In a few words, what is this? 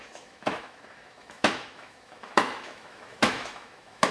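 impacts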